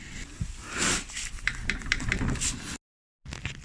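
Close-up handling noise: rustling and light scraping as a welded bracket is turned in the hand, with a few small clicks. It cuts off suddenly near the end.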